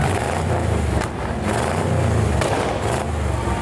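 Old hot-rod pickup truck's engine revving up and down, with three sharp exhaust cracks spread through the revving.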